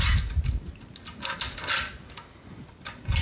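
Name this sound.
tennis string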